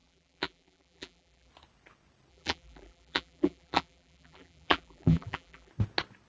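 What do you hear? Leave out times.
Close-up eating sounds: a person chewing with their mouth open, making irregular sharp lip smacks and wet mouth clicks.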